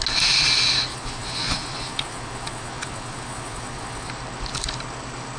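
A few separate clicks of keys being pressed on a Dell Latitude D630 laptop keyboard, with a short rustle in the first second and a steady low hum underneath.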